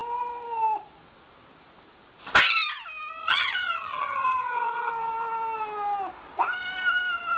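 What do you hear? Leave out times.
Cat yowling: several long, drawn-out yowls with slowly falling pitch.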